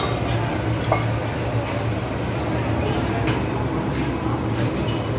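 Ship's engine-room machinery running: a steady, loud drone with a constant low hum and a few faint metallic ticks.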